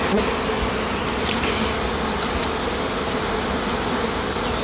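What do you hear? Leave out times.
Honeybee swarm issuing from its hive: the loud, steady buzz of masses of bees in flight, the old queen leaving with a large part of the colony.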